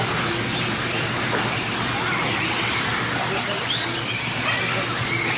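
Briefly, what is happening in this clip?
Several electric 1/10-scale 2WD modified-class RC buggies racing: high-pitched motor whine and tyre noise in a steady din, with a steady low hum underneath.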